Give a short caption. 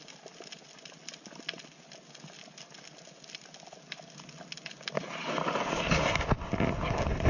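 Underwater sound through an action-camera housing: a faint steady hum with scattered faint crackling clicks.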